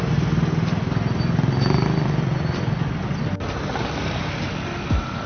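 A motor vehicle engine running steadily, with street traffic and motorcycles passing, heard from a moving vehicle. The sound drops out briefly for an instant about two-thirds of the way through.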